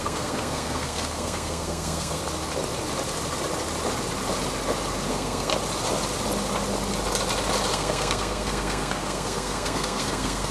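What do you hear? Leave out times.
Heavy diesel machinery running steadily, its low engine hum under a loud rushing noise.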